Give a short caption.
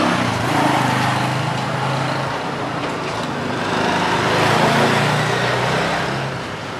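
Road traffic going by.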